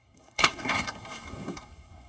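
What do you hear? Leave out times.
A bundle of plastic-wrapped climbing-dome poles being handled and laid out: crinkling plastic wrap with scattered clicks and knocks of the poles.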